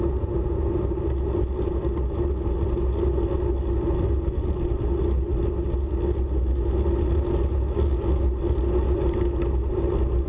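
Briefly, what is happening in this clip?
Wind rushing over a bicycle-mounted camera's microphone on a downhill road descent, mixed with the rumble of bicycle tyres on asphalt.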